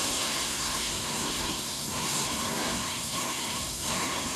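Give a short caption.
Brazing torch flame hissing steadily while copper pipe joints are heated for brazing.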